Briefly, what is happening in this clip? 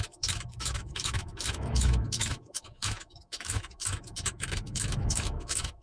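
Plastic keycaps being pulled off a mechanical keyboard's Cherry MX Brown switches with a keycap puller, one after another.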